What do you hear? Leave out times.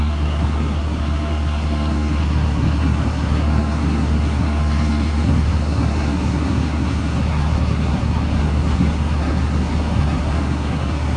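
Volvo diesel engine of a 275 kVA generator set running steadily inside its enclosed canopy: a continuous low hum with no change in speed.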